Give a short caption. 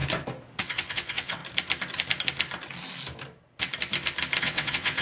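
A 1927 Corona No. 4 portable typewriter being typed quickly: rapid runs of key and type-bar strikes with short pauses between bursts.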